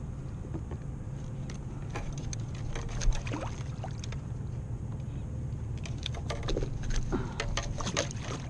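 Clicks, knocks and rattles of fishing gear handled on a plastic kayak: a landing net and pliers knocking against the hull and rod while a caught fish is dealt with. The handling comes in two bouts, one around three seconds in and a busier one in the second half, over a steady low hum.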